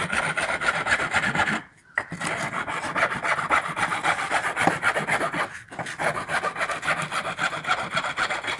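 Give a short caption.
Steel hand file rasping back and forth on old wood in runs of quick short strokes, broken by brief pauses.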